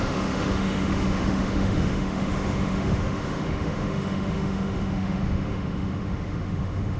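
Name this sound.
motor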